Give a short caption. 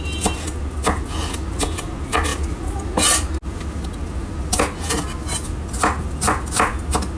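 Chef's knife chopping squid, garlic and shallots on a wooden cutting board.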